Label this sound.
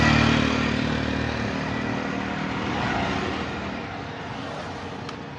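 motorbike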